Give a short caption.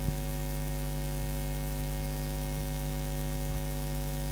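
Steady electrical mains hum with a stack of even buzzing overtones, typical of a sound system or recording feed with nobody speaking.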